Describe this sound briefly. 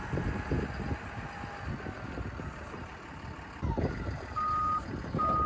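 Hyundai HL955 wheel loader running and working.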